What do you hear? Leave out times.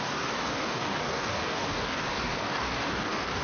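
Steady rushing of a rocky creek.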